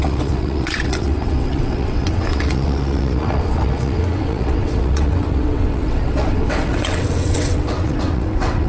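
Plastic toys clicking and clattering as they are picked up and dropped from a pile, with the sharpest clack about half a second in, over a steady low rumble.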